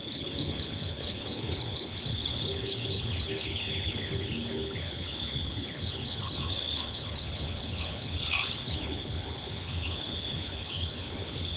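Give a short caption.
Insects trilling steadily in a high, rapidly pulsing chorus.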